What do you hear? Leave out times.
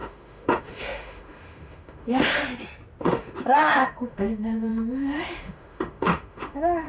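Scattered clicks and knocks of plastic and metal parts being handled inside an opened-up washing machine, while its hoses are worked loose.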